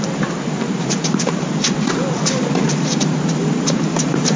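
Tennis ball struck by racquets and bouncing on a hard court during a short-court rally. The sharp pops are spaced unevenly: one about one and a half seconds in, the loudest about two seconds in, and another near the end.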